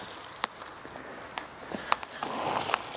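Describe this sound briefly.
Mulch poured from a flexible rubber tub bucket onto a garden bed: irregular rustling and crackling as it slides out and lands on the soil, with scattered small clicks.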